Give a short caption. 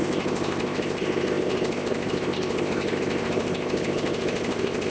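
Murray snowblower's Briggs & Stratton 205 cc single-cylinder engine being test-started after a fresh oil and spark plug change.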